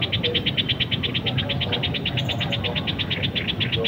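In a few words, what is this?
animal call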